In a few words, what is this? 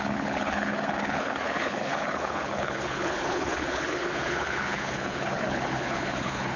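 helicopter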